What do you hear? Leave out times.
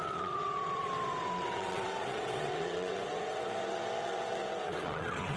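Demolition derby car engines revving hard.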